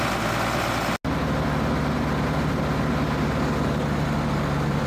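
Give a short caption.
Large diesel engine idling steadily, heard up close at the open engine bay.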